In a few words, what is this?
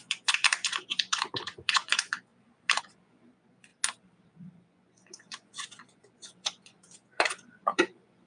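foil packet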